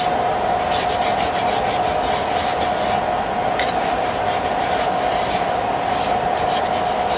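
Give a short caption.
Cotton wool wiping a TV wall-mount plate dry of cleaning alcohol: faint, repeated rubbing strokes over a steady background hum.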